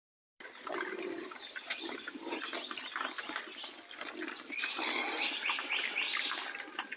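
Piglets chewing and crunching dry maize kernels at a trough, a steady patter of short clicks, over a high, steady pulsing insect trill. A few short squeaky calls come about four and a half to six seconds in.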